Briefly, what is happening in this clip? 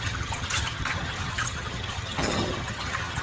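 Tap water running steadily into a plastic basin of cut breadfruit pieces.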